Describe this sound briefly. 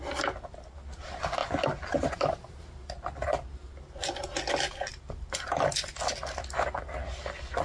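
Small cosmetic items being handled and packed into a small zip pouch: irregular rustling and crinkling with light clicks of plastic tubes and cases.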